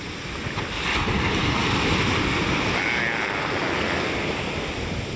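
Ocean surf: broken-wave whitewater rushing and washing around the microphone, swelling about half a second in and slowly easing off.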